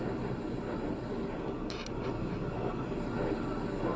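Steady low background noise, with a few faint clicks about two seconds in.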